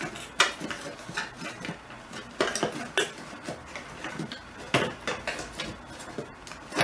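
Irregular clicks and taps from a homemade whack-a-mole box as cats bat at the toys popping up through its holes.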